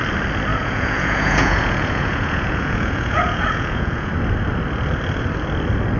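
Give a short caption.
Steady road and wind noise of riding along a street, a low rumble on the microphone, with the engine hum of nearby traffic.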